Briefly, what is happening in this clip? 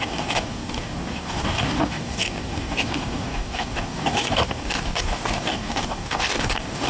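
Brush scrubbing weathering pigment powder onto the wood structure of an HO scale model building.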